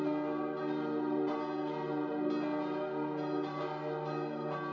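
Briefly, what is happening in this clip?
Church bells of a four-bell bronze peal cast by Rüetschi in 1888, tuned E-flat, G, B-flat and upper E-flat, swinging and ringing together.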